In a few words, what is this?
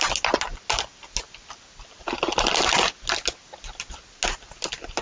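plastic bag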